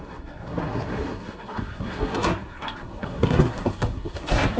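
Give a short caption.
Wind buffeting the microphone in a winter storm, with rustling as a guinea fowl is handled into a tote.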